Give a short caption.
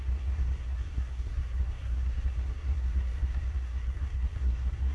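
Off-road vehicle's engine idling while stopped, a steady low rumble with no revving.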